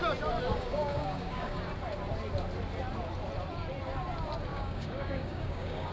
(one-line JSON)
{"title": "慈雲路夜市, East Dist., Hsinchu City - Walking in the night market", "date": "2017-10-06 18:46:00", "description": "Walking in the night market, traffic sound, vendors peddling, Binaural recordings, Sony PCM D100+ Soundman OKM II", "latitude": "24.79", "longitude": "121.01", "altitude": "63", "timezone": "Asia/Taipei"}